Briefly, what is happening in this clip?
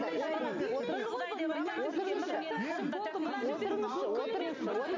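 Several people talking over one another at once in a heated exchange, with no single clear voice.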